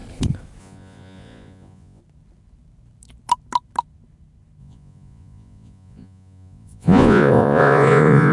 Angry emotions
Angry man emotions reactions fight
man, emotions